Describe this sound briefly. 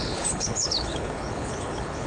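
Wild birds calling: thin high chirps that fall in pitch, and a harsh call repeated several times.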